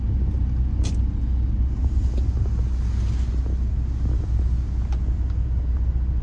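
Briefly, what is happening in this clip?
Mercedes-AMG GLE 43's 3.0-litre biturbo V6 idling, a steady low rumble heard from inside the cabin. A few brief hissy rustles and a single click come and go over it.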